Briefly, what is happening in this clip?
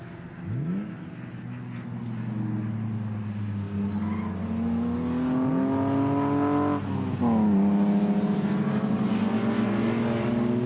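A car's engine at full throttle on a race track.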